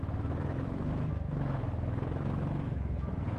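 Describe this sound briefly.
Royal Enfield Classic 350's single-cylinder engine running under way, breathing through an aftermarket bass silencer that makes the bike noisy.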